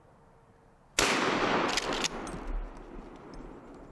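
A single loud gunshot about a second in, its report echoing and dying away over the next second or two, followed by a few sharp crackles.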